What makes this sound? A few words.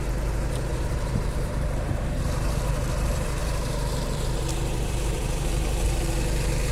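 vehicle engine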